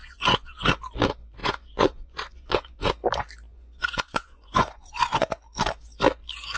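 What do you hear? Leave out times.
Close-miked crunching of ice with pomegranate seeds frozen in, bitten and chewed.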